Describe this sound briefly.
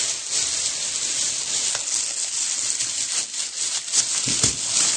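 Close, dense crinkling and rustling of something being handled.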